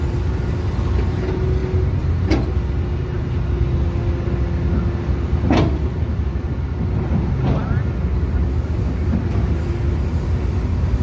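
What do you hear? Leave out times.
Diesel engines of a long-reach excavator and waiting dump trucks running steadily with a low hum.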